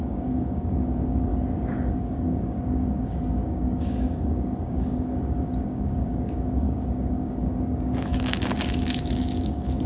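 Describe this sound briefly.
A steady low hum throughout, with a few faint ticks.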